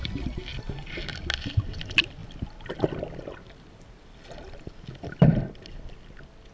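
Underwater sound of a snorkeler moving over a seagrass bed: a low water rush with scattered clicks and knocks, and two louder short gushes about two and a half and five seconds in.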